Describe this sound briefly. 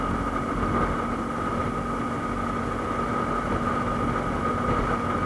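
Yamaha M-Slaz motorcycle's single-cylinder engine running steadily, with a low rumble underneath.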